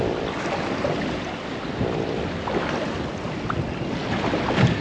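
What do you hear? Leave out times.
Wind buffeting the microphone and sea noise around a small boat, with a few brief faint grunts from a freshly landed John Dory and occasional clicks and knocks of handling.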